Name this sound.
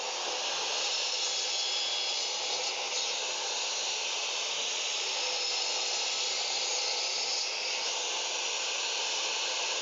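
cut-off saw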